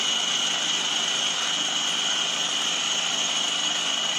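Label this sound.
food processor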